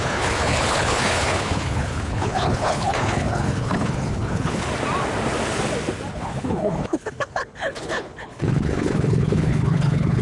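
Surf washing up the beach with faint voices in the background. About six and a half seconds in, this breaks off into a choppy patch, followed by a steady low rumble to the end.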